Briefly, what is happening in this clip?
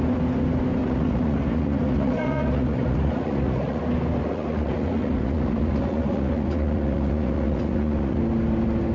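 Coach bus cruising at highway speed, heard from inside the passenger cabin: a steady engine drone over a low road rumble.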